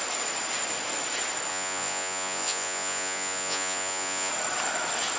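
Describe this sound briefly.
Steady high-pitched insect buzz over a faint outdoor hiss.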